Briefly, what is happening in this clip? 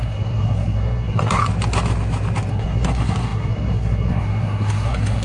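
Shredded mozzarella and its packaging being handled and tipped into a pot: soft rustling with scattered light clicks and clinks, over a steady low hum.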